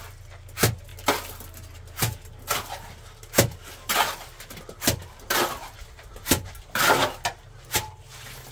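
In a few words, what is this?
hand tools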